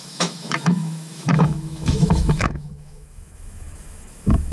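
A series of sharp clicks and knocks from plastic and metal parts of a Honda HRX 537 lawnmower being handled, with a low rumble in between. The clicks come in a cluster over the first three seconds, and two more come near the end.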